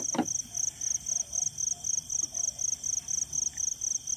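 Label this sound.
insect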